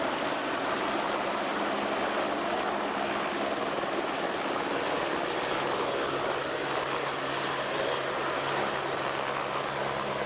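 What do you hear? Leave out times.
Light helicopter's rotor and engine running steadily as it descends and lands on grass.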